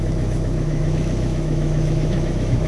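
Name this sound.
diesel car engine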